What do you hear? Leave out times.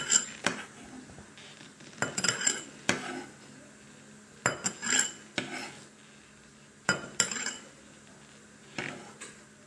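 Chef's knife finely chopping red bell pepper on a wooden cutting board.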